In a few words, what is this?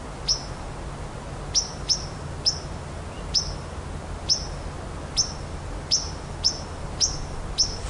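bird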